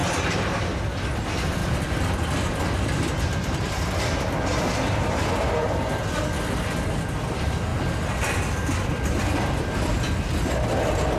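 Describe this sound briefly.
Freight train's loaded container wagons rolling past: a steady rumble of steel wheels on rail with occasional knocks.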